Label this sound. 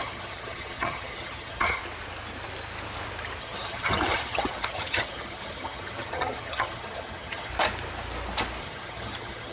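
chopping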